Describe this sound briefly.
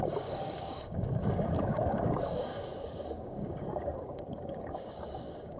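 A swimmer breathing underwater.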